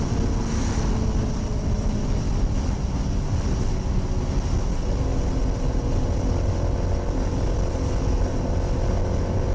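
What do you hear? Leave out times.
Kawasaki Ninja sport bike engine running at highway cruising speed, with wind noise.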